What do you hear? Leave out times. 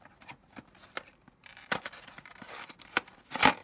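Flashlight packaging being opened and handled: clear plastic blister tray and a small plastic bag crinkling and rustling in irregular bursts.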